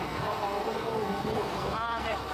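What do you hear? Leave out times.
A moving vehicle with a low, steady engine hum.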